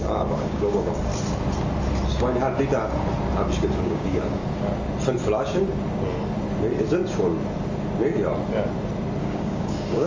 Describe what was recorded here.
owner of the kiosk explains that he had drunk too much beer the night before, the city, the country & me: april 28, 2011